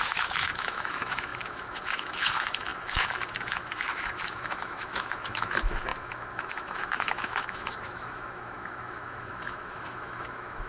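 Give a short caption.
Foil trading-card pack torn open and its wrapper crinkled by hand, in bursts of crackling.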